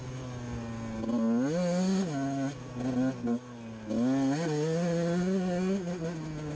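Enduro motorcycle engine being ridden hard, its pitch climbing and dropping with the throttle: it rises sharply about two seconds in, again about four seconds in, and once more near the end.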